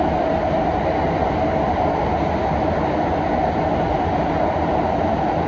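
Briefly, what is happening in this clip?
Prague metro Line A train running in the tunnel: a steady rumble of wheels on rail under a motor whine that slowly falls in pitch as the train slows for the next station.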